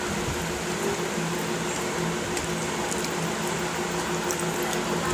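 A steady mechanical hum with an even hiss, with a few faint clicks.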